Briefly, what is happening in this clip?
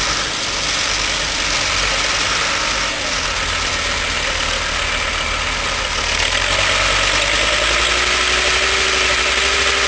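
SAME Laser 100 tractor's diesel engine working under load as it pulls a disc plough through the soil.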